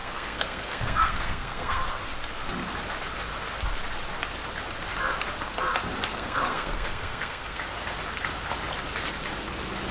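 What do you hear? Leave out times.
Hands rubbing chilli and spice paste into raw sardines in a stone bowl: wet squishing that comes in a few louder bouts, over a steady hiss with scattered ticks.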